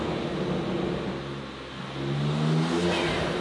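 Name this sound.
car engine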